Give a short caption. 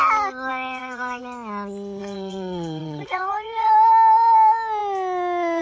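Cat yowling in long drawn-out calls. The first wavers and climbs in pitch.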